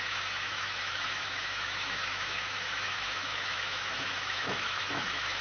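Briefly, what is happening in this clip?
Soy sauce with ginger, lemongrass and chili boiling hard in a pan.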